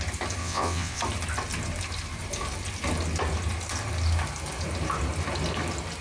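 Onion, garlic and carrot sticks sizzling in hot oil in a non-stick frying pan, stirred with a wooden spatula that knocks and scrapes against the pan every half second or so. A low steady hum runs underneath.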